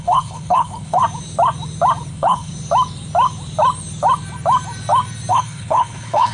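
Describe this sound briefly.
White-breasted waterhen (ruak-ruak) call played as a trapping lure.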